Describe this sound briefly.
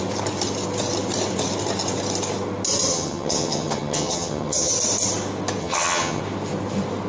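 Wire whisk beating a mayonnaise-and-ketchup marinade in a large stainless steel mixing bowl.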